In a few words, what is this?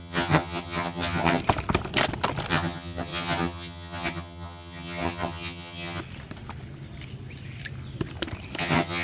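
fish flapping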